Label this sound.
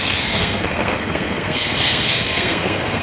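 bird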